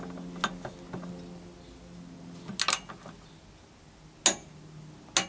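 Sharp metallic clicks from a torque wrench tightening the swinging-arm linkage bolts of a Yamaha XJ900S Diversion to 48 Nm. There are a few single clicks, a quick double click about three seconds in, and the loudest click about four and a half seconds in, over a low steady hum that fades out halfway through.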